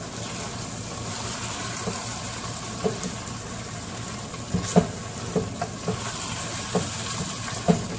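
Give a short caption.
A spatula stirring a thick tomato and pepper stew of cow skin in a frying pan, with irregular knocks and scrapes against the pan over a steady sizzle from the cooking sauce.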